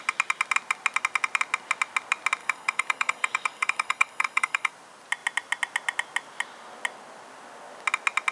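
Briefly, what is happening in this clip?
Rapid two-thumb typing on an HTC One touchscreen keyboard running stock Android 4.3.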